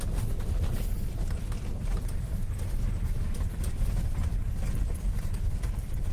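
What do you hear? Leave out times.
Off-road 4x4 driving slowly over river stones, heard from inside the open cabin: a steady heavy engine and drivetrain rumble with frequent irregular knocks and rattles as the tyres crunch over rocks and the body jolts.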